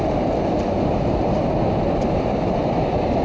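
Steady rush of wind and surf on the beach, with wind buffeting the microphone, and a few short wavering tones near the end.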